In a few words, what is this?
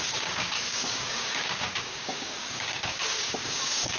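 punch press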